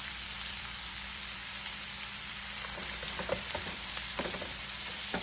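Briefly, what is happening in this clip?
Chopped red onions sizzling in hot oil, the oil the chicken was fried in, in a coated frying pan: a steady hiss.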